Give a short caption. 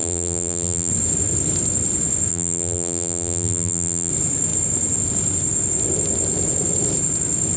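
Soft, faint scraping and shuffling of a spatula stirring poha in a nonstick kadai, over a steady high-pitched whine.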